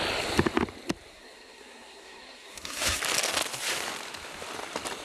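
Shallow stream running over stones, broken off about half a second in by a few sharp knocks of the camera being handled. After a short quiet spell, jacket fabric rustles and crackles close to the microphone.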